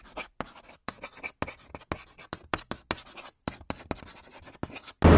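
Scratchy strokes of writing on paper, about a dozen short strokes with brief gaps between them. Near the end it gives way suddenly to a loud steady hum of traffic and a voice.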